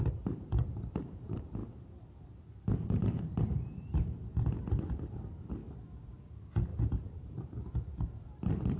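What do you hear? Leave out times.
Aerial firework shells bursting: sharp bangs and crackles over a low rumble.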